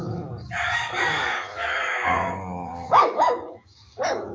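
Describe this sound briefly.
Dog barking repeatedly, in runs of quick, fairly high barks.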